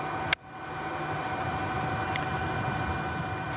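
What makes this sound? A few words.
background noise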